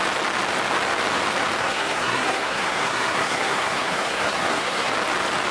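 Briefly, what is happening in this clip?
Steady rain falling.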